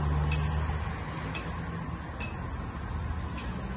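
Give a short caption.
Road traffic at a street intersection: vehicle engines running as cars pull through.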